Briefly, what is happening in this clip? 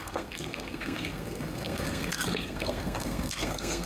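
Wet mouth sounds of a person eating with the fingers: irregular lip smacks, sucking and chewing on a last scrap of food.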